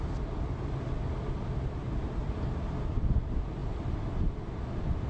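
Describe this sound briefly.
Wind buffeting the microphone: a steady, low rumbling noise that rises and falls slightly in small gusts.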